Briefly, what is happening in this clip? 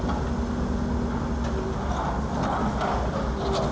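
Diesel engines of an excavator and dump trucks running steadily, with a constant hydraulic whine over the low rumble.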